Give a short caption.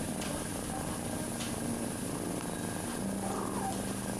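Kitten purring steadily close to the microphone, a continuous low rumble.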